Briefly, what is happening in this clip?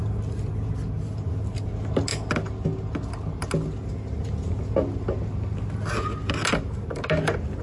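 Long-nose pliers working a rubber fuel drain hose off its fitting under a motorcycle fuel tank: scattered sharp clicks and taps of metal.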